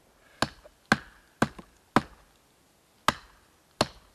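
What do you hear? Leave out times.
A hatchet chopping into a stick laid on a log.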